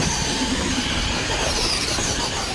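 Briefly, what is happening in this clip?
Electric RC bash cars driving about, their brushless motors whining up and down in pitch over tyre and chassis noise.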